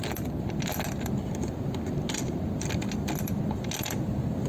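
Light plastic clicks and taps of a Lada Vesta fuel pump module's float being fitted onto the pump housing, a few at a time, with a sharper click near the end as it snaps into place.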